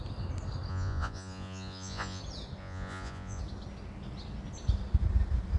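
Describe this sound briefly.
Birds chirping in scattered short calls over a steady low outdoor background hum.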